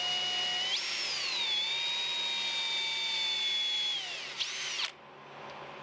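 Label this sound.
electric drill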